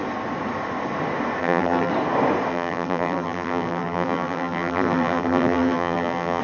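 Train running along the line, heard from inside the carriage: a steady rumble of wheels on rails, swelling louder twice, about one and a half and four and a half seconds in.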